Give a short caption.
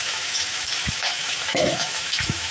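Potato slices and onions frying in oil in a kadai: a steady soft sizzle, with a few scrapes and knocks as they are stirred.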